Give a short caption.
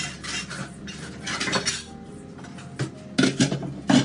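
Metal kitchen utensils and cookware clinking and knocking: a string of sharp strikes.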